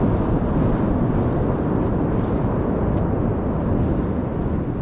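Westerly wind buffeting the microphone: a steady, fluttering low rumble, with a few faint ticks midway.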